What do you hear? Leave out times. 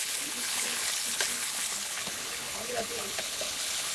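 Chunks of buffalo meat sizzling as they fry in an iron karahi, stirred and scraped with a metal ladle, with short clicks of the ladle against the pan.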